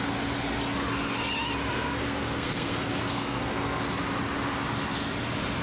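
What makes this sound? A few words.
cat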